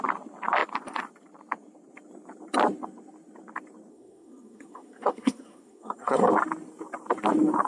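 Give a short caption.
Electric bicycle being ridden, heard as irregular rattling clicks and knocks, with a faint steady hum underneath at times.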